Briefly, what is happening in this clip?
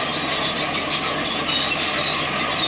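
Crawler bulldozer's diesel engine running, with its steel tracks clattering and squealing, getting louder as it goes.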